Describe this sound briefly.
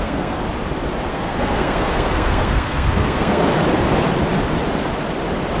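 Ocean surf surging and crashing into a rocky cove.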